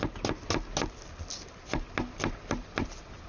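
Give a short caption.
Opinel knife mincing onion on a wooden cutting board.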